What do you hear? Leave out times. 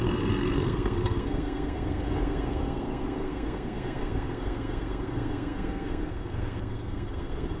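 Royal Enfield Himalayan's 411 cc single-cylinder engine running steadily under way in city traffic, with road and wind noise.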